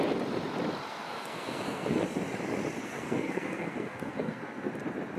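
A BMW X1 car drives past close by, with wind buffeting the microphone.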